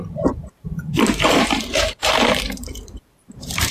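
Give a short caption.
Crunchy chewing close to the microphone, in crackly bursts.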